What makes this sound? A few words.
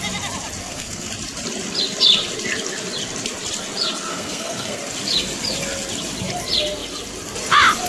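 water tap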